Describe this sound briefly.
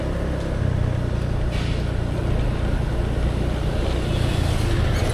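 Road noise while travelling along a city street: a steady low vehicle rumble, with a few brief hissy swells.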